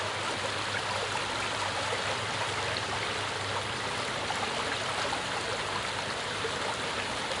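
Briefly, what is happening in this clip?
Shallow stream running over a rocky bed: a steady, even rush of water.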